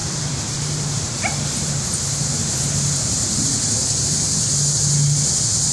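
Mountain Feist squirrel dog vocalizing on the hunt in short, repeated low sounds, over a steady high-pitched insect drone.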